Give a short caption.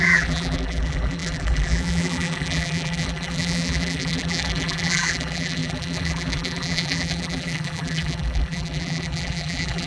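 Crows cawing, about four short single caws spread out, over a steady low rumble of outdoor ambience.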